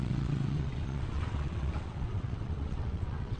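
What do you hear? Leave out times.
A road vehicle's engine and tyre noise while driving along a rough, potholed road, a steady low rumble.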